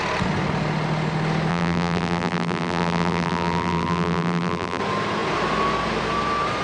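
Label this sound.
fire engine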